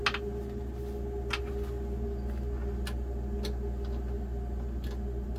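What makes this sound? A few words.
sling hardware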